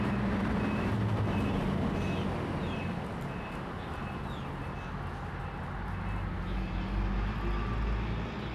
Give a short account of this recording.
Birds singing, Traffic Sound, Zoom H2n MS +XY